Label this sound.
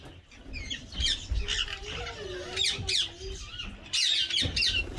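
parakeet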